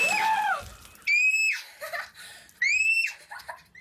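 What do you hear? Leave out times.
A girl shrieking as a bowl of ice water splashes over her.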